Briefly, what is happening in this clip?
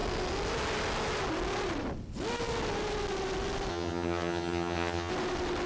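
Brushless motors and propellers of a QAV210 FPV racing quadcopter whining over rushing airflow on the onboard camera, the pitch rising and falling with throttle.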